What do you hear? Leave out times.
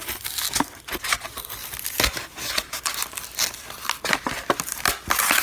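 Hot Wheels blister pack being torn open: the clear plastic blister pried and peeled off its cardboard backing card in a run of crinkles, crackles and tearing.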